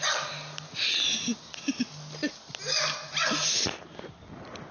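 A dog barking, several short barks a second or so apart.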